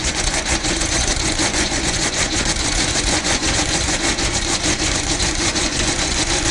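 Friden SRQ electromechanical square-root calculator running an automatic square-root calculation: its motor and stepping mechanism clatter in a dense, fast, even run of clicks without a pause.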